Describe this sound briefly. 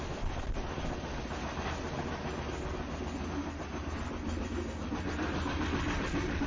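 Steam train running on the rails.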